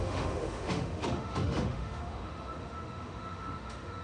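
Hankyu 3300 series resistance-control electric train running through a subway tunnel, heard from inside the car: a dense rumble with several sharp clacks of wheels over rail joints in the first two seconds, then a steadier, slightly quieter rumble with a faint high whine.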